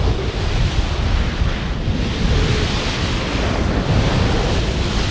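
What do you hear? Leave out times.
Wind buffeting the camera microphone in a steady low rumble, with the snowboard's edge scraping and hissing over firm snow.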